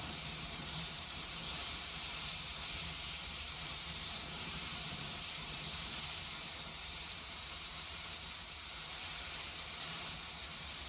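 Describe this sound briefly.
Homemade potassium nitrate smoke mixture burning with a loud, steady high hiss as it pours out white smoke.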